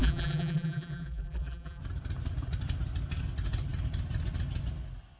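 Shelby Cobra's engine running at low speed through its side exhaust pipes as the car rolls in, louder for a moment about half a second in. The engine is switched off and cuts out suddenly near the end.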